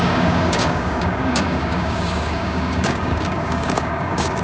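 Footsteps crunching on gravel, a handful of separate scuffs and crunches, as a man gets down from a forklift and walks across a gravel yard. A faint low steady hum runs underneath.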